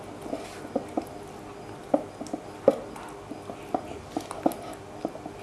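Red silicone spatula stirring thick mayonnaise sauce in a glass bowl: irregular soft clicks and taps of the spatula against the glass, over a faint steady hum.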